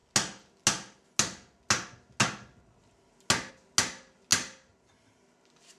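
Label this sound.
blacksmith hammer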